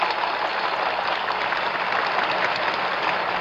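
A large crowd applauding steadily, a dense clatter of clapping in the pause of a speech, heard on an archival recording played from a vinyl record.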